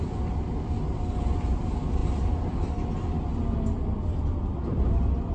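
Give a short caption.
Town bus heard from inside the cabin: the engine runs over a steady low rumble of road noise, its pitch gliding up and down several times.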